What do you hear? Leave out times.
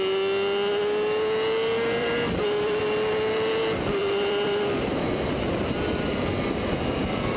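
Sport motorcycle engine at full throttle, heard from a camera mounted on the bike.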